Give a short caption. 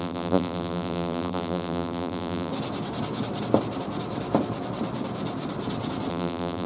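Dry-sanding a paint run by hand with an 800-grit Tolecut sheet on a small block: a steady scratchy rubbing of the abrasive on the hard paint.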